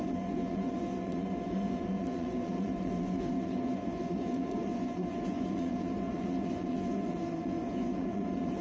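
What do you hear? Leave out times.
CoreXY conveyor-belt 3D printer mid-print: its stepper motors run in a busy, constantly shifting drone under a steady high whine, with a few faint ticks.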